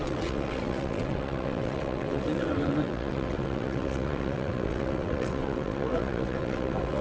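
Steady background noise with a constant hum and faint voices in the background.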